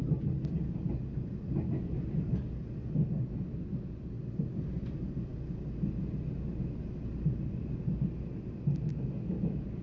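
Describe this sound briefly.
Passenger train running, heard from inside the carriage: a steady low rumble of wheels on rails with irregular small knocks.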